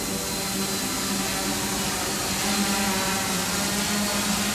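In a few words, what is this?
quadcopter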